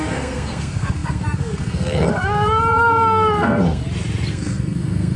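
Cattle mooing once: one long, fairly high-pitched call about two seconds in, rising at the start, holding steady, then falling away. A constant low rumble runs underneath.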